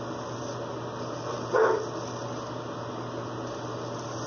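A dog barks once, short and sharp, a little under two seconds in, over a steady low background hum.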